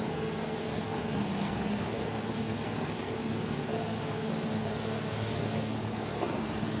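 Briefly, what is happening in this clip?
Diesel engine of a Manitou rotating telehandler running steadily with a constant hum while the machine works its hydraulics to swing out its stabilizer legs.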